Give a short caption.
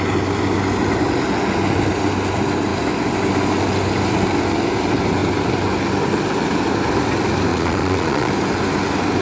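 Kubota DC-68G combine harvester's diesel engine running steadily as the machine churns through water, the reel splashing.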